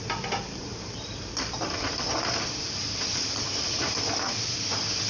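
Vegetables sizzling in hot oil in an aluminium kadhai while a slotted metal spatula stirs them. From about a second in come repeated scrapes and knocks of the spatula against the pan.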